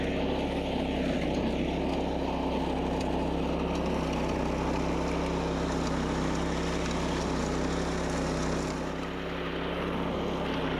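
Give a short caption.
Small engine of a walk-behind wing mower running steadily at working speed.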